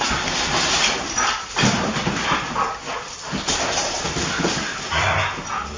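A husky and a Great Pyrenees cross playing together, making dog vocal sounds in short, irregular bursts throughout.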